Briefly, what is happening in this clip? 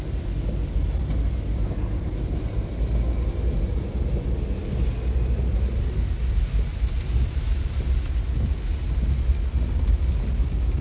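Steady low rumble of a car in heavy rain, heard from inside the cabin through an open window.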